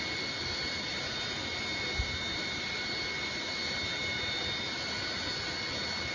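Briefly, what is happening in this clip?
A jet airliner's engines running with a steady high whine over a loud rush.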